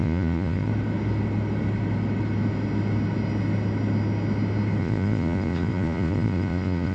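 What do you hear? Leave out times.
Cabin noise of a Fokker 100 slowing after landing, its rear-mounted Rolls-Royce Tay turbofans running with a steady low hum and several thin high whines.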